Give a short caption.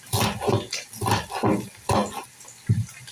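Kitchen knife chopping spring onions on a wooden cutting board.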